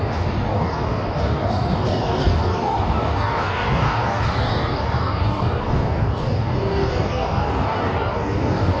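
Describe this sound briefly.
Basketball game sound in a gym: a ball bouncing on the court over a steady din of crowd voices.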